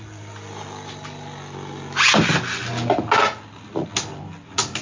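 Beyblade Burst spinning tops in a plastic stadium: one top spins with a steady hum, and a second is launched in with a loud whirring rip about two seconds in. The tops then clack sharply against each other several times.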